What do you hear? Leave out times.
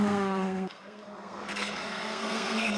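Rally cars at competition pace: engines revving hard, climbing in pitch through the gears and falling off between pulls.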